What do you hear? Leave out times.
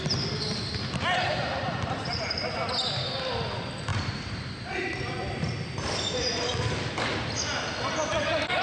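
Indoor basketball game: players' voices and a basketball bouncing echo in a large gym.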